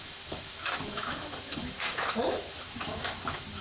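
Pen stylus tapping and scratching on an interactive whiteboard while shading in a drawing: irregular quick ticks and taps, with one louder click about two seconds in.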